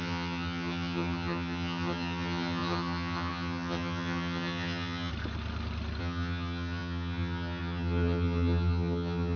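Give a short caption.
Lifted square-body Chevrolet Blazer's engine running at low revs as the truck crawls over rocks, with scattered clicks and knocks from the rocks and running gear.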